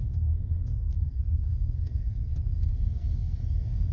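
Honda Element driving, heard from inside the cabin: a steady low rumble of road and engine noise, with a few faint clicks.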